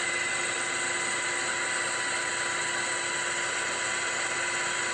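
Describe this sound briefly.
Steady aircraft engine noise with several constant whining tones over an even rush, unchanging throughout.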